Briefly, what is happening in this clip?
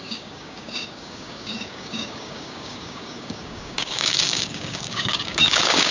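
Irregular clatter of knocks and clinks, like hard objects being handled and set down.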